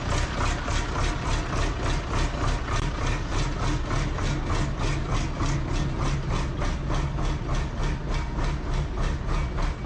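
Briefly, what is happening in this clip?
Schlüter Super 1250 VL tractor's diesel engine idling with an even, pulsing beat, just after starting.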